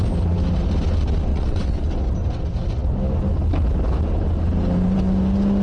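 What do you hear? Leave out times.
Rally car engine under hard acceleration, heard loud from inside the cabin over a dense rumble.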